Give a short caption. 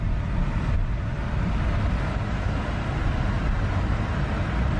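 Cabin sound of a Nissan Z sports car's V6 engine pulling hard under acceleration, mixed with road noise, fairly loud and steady. It is driven hard enough to bring in the traction control.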